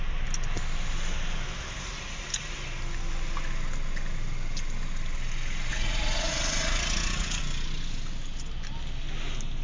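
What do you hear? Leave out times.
Road and engine noise from inside a moving car, with scattered light clicks and rattles.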